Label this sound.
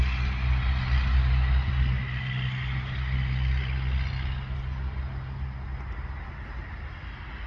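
vehicle engine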